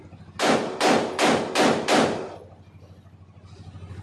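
Five shots from a Pakistani-made copy of an M4 carbine, fired in quick succession about two and a half shots a second, each with a short echo off the surrounding walls.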